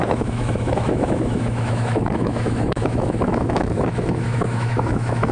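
Car ferry's engine running with a steady low hum while under way, with heavy wind buffeting the microphone.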